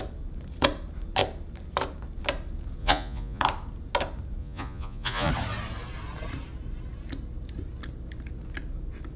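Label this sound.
slime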